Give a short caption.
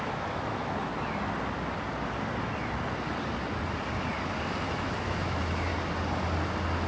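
Road traffic running steadily.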